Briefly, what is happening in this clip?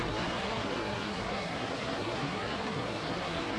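Steady rushing roar of a high waterfall, an even, unbroken wash of noise that starts a moment in.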